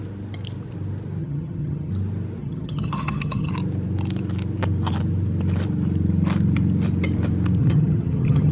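Close-up eating: crunching and chewing mouthfuls of mac and cheese mixed with Lay's potato chips, a spoon scraping the bowl, with crisp crunches from about two and a half seconds in. A steady low rumble runs underneath.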